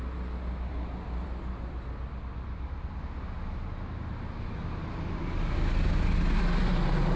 South-Link Highway, Taiwan - Traffic Sound
Traffic Sound, In front of the convenience store, Binaural recordings, Zoom H4n+ Soundman OKM II ( SoundMap20140117- 2)
Taitung City, Taitung County, Taiwan